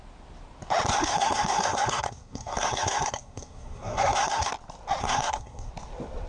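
Airsoft gun firing on full auto: four rapid bursts of evenly spaced shots, about a dozen a second, the first and longest lasting about a second and a half.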